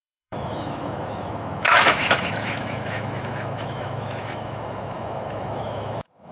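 Wooden golf-ball catapult firing: a sudden sharp crack and short clatter about one and a half seconds in as the arm swings up and hits its stop, over a steady high-pitched background drone.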